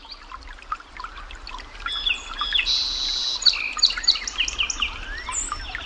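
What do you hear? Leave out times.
Birdsong: several birds chirping, trilling and whistling.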